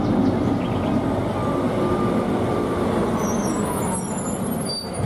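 MAN concrete mixer truck's engine running steadily as the truck moves along a street, with a few faint high chirps about four seconds in.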